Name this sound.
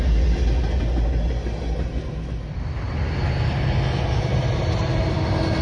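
freight train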